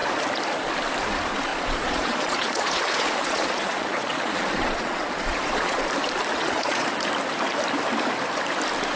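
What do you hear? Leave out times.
Water trickling and fizzing around a cardboard model ship as it floods and sinks, a steady hiss with scattered faint pops.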